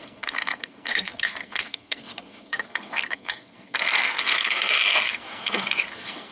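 Wooden toy railway track pieces and trains clacking and knocking together as they are handled: a quick run of sharp clicks through the first few seconds. About four seconds in, a second or so of scraping, rustling noise.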